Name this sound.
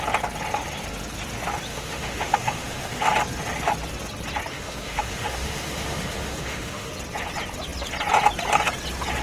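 chicken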